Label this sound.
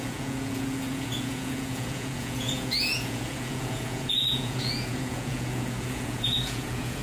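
canary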